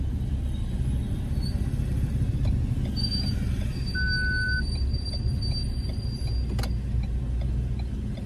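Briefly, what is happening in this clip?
Steady low engine and road rumble of a car in slow city traffic, heard from inside the car.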